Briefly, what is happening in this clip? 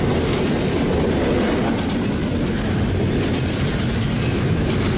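Double-stack intermodal well cars rolling past: a steady rumble of steel wheels on rail that holds even throughout, strongest in the low range.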